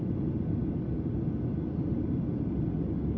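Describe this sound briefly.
Cabin noise inside a Boeing 737-800 in flight, heard from a window seat over the right wing: a steady rush of its CFM56-7B engines and the air streaming past the fuselage.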